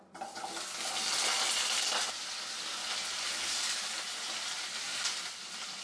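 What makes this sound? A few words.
frying potatoes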